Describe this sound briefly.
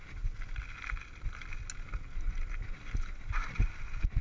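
Mountain bike riding fast over a dirt trail: wind rushing over the microphone and a low rumble, with frequent sharp knocks and rattles from the bike jolting over bumps.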